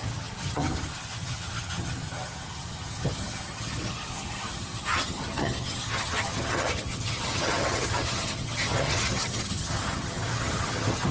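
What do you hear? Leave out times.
Water spray from a hose wand hissing as it washes down the bare, rusty sheet-steel floor of a 1973 Ford F-250 crew cab cab, with irregular spatters as the jet hits the metal.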